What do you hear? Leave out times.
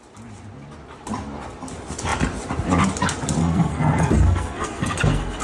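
Two dogs jostling and jumping up close to the microphone, panting and making short low vocal sounds amid scuffling.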